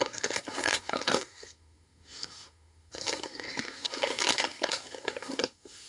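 Plastic sweet packet crinkling and crackling as it is handled and torn open, in two bouts with a short pause between.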